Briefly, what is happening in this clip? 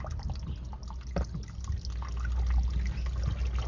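Small fountain pump's jet of water splashing and trickling steadily into a shallow turtle tub.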